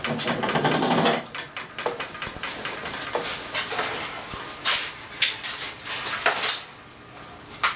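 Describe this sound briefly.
Hard objects being handled.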